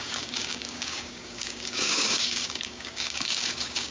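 Small plastic bags of diamond-painting drills crinkling as they are picked up and shuffled by hand, with a louder crinkle about two seconds in.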